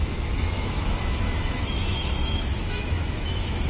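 Steady road-traffic noise with a deep rumble, from cars and buses on an airport terminal forecourt.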